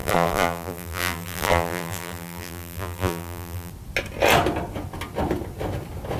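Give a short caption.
Scattered light knocks, clicks and scrapes of metal on metal as a dryer's steel front panel is handled into place and a 1/4-inch nut driver turns hex-head screws into it.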